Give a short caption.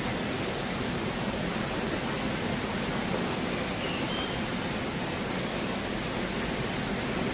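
Fast river water rushing over shallow rapids, a steady, even rush, with a steady high-pitched whine laid over it.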